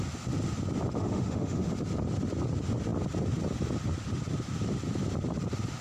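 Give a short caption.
Wind buffeting the microphone in a loud, steady low rumble, over small waves washing onto a sandy beach.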